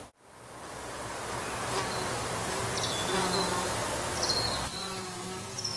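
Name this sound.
insects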